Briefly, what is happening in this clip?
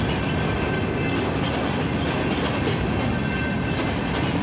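Covered hopper cars of a Canadian Pacific freight train rolling past at close range: the steady rolling noise of steel wheels on the rails.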